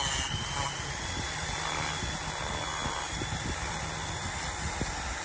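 Foredom flexible-shaft rotary tool with a Typhoon burr cutting into a wooden knife handle, running steadily with a high whine over the rasp of wood being ground away.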